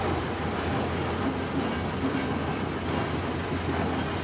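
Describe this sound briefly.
Small diesel shunting locomotive running as it hauls loaded flat wagons past, with the wagons' wheels rumbling and rattling on the rails: a steady, loud rumble.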